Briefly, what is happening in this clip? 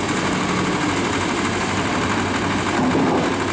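Two large Fiat-Kobelco hydraulic crawler excavators, an EX355 and an EX455, running steadily as they dig. Their diesel engines are working under load, mixed with the scrape and clatter of gravel and rock in the buckets.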